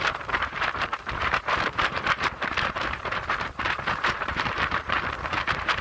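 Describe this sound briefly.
Steady rushing of wind and water on the open deck of a moving harbour ferry, with irregular gusts buffeting the microphone.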